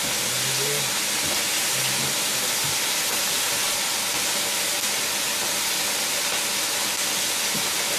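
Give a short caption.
Meat frying in a pan: a steady sizzling hiss with a few sharp pops of spitting fat.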